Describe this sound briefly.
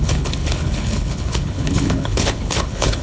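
Tarot cards being shuffled in the hands.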